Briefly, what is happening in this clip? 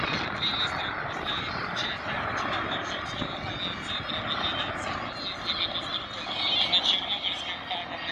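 A formation of four military attack helicopters flying overhead, their rotors and engines making a steady, continuous noise, mixed with voices.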